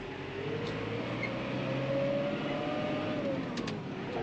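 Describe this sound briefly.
Massey Ferguson 4355 tractor's diesel engine, heard from inside the cab, pulling hard up a steep hill.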